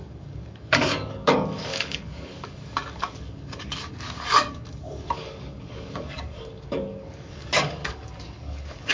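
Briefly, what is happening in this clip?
Steel trowel scraping and tapping wet cement mortar into the gap around a water pipe through a cement wall, in irregular clinks and scrapes. The gap is the unsealed pipe hole that let rainwater run in onto the ceiling.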